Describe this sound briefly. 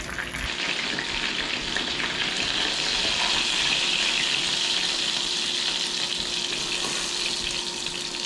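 Food frying in a pan, crackling and sizzling.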